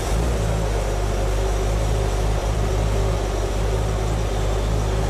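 Cadillac Eldorado convertible's engine running at a low, steady idle as the car creeps forward, a deep even hum with no revving.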